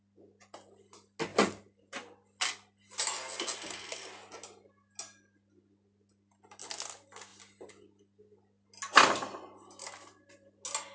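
Handling noise on a repair workbench: a series of clicks, knocks and rustles as tools and a white LED magnifier lamp on a jointed arm are moved about, with two sharper knocks, one about one and a half seconds in and a louder one near the end. A steady low electrical hum runs underneath.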